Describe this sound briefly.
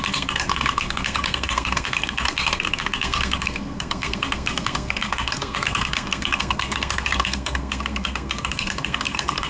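Typing on an Ultimate Hacking Keyboard, a split mechanical keyboard fitted with lubed Tangerine linear switches over case and plate foam: a fast, even run of keystrokes.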